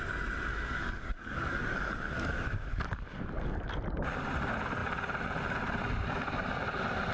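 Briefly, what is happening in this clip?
Sikorsky MH-60S Seahawk helicopter hovering low: steady rotor and twin-turbine engine noise with a high steady whine in places.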